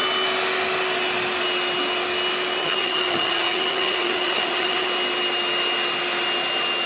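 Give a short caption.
Electric hand mixer beating eggs and sugar in a plastic bowl.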